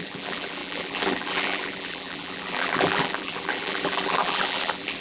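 Close-up eating and handling sounds: chewing, with a few short crinkles and knocks from the paper, plastic and cardboard food packaging, the loudest about three seconds in.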